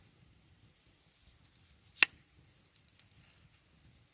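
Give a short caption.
Knife slicing a raw potato on a wooden cutting board: soft cutting with a few sharp knocks of the blade on the board.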